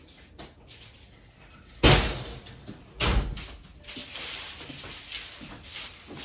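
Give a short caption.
Two heavy knocks off-camera, the first sharp and the loudest.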